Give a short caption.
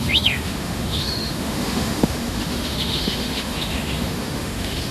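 Outdoor ambience of songbirds in the trees.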